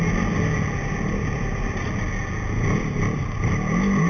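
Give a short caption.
Yamaha Phazer snowmobile engine running under way along a trail.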